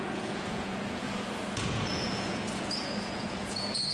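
Basketball bouncing on a hardwood gym floor in a large sports hall, with one sharp bounce about two seconds in. Short, high sneaker squeaks come in near the end.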